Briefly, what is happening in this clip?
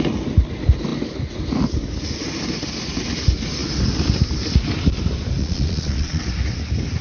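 Dog sled runners sliding over snow, with an uneven rumble and a hiss, and wind buffeting the microphone.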